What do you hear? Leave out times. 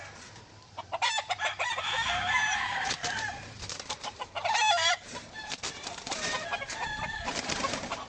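Several gamecock roosters crowing repeatedly, one call after another, with clucking in between.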